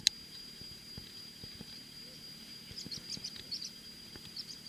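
A single hunting-rifle shot, a sharp crack just after the start, fired at a small reindeer buck. Afterwards a few faint high chirps sound over a faint steady high tone.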